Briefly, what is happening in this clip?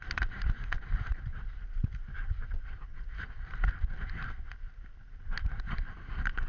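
Handling noise from a GoPro camera in its housing, strapped to a running puppy's harness on a cardboard mount: a fast, continuous patter of knocks and rubs as the mount and harness jolt against the dog with every stride.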